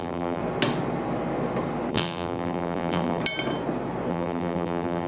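Steel hammer striking the steel tang and pommel of a Belgian M1924 bayonet on a bench vise: four sharp metal-on-metal blows spread over about four seconds, the last one ringing briefly.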